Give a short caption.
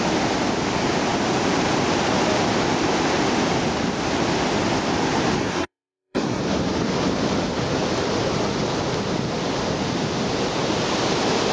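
Floodwater pouring through a reservoir's spillway gates and churning in the channel below: a loud, steady rush of white water after heavy rain.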